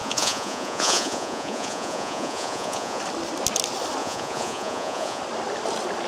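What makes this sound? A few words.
footsteps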